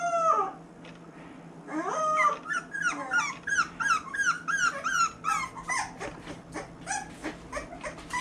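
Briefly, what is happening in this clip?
25-day-old boxer puppies whining and yelping in short, high-pitched cries.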